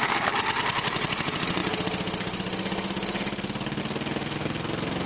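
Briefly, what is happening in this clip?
Single-cylinder lawn mower engine.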